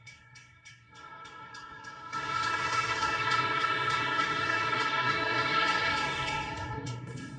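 A train horn sounding one long, steady chord for about six seconds. It swells about two seconds in and fades near the end, after a few evenly spaced clicks, about three a second, at the start.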